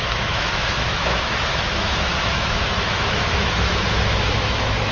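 Heavy rain pouring down in a thunderstorm downpour: a steady hiss with a low rumble beneath it.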